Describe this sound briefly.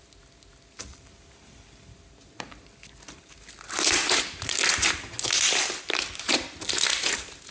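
Sticky slime being squished and kneaded by hand.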